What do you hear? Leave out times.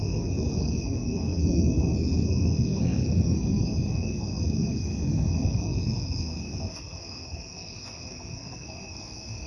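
Crickets and other insects chirping steadily in a night chorus.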